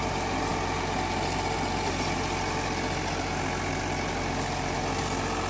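Eicher 551's three-cylinder diesel engine running steadily under load while driving a Mahindra rotavator that is tilling wet soil in low first gear.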